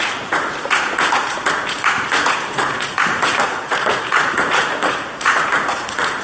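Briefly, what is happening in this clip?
Celluloid-type table tennis ball clicking back and forth off bats and the table top in a continuous practice rally, a quick, even run of sharp clicks.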